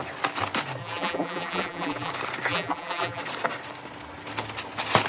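A Yorkshire terrier rummaging inside a fabric pet carrier: irregular scratching and rustling with sharp clicks, louder one about four and a half seconds in.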